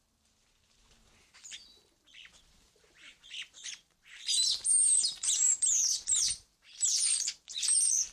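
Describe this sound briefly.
European starlings squabbling at a fat ball feeder: bursts of harsh, scratchy chattering and squawking calls mixed with wing flapping.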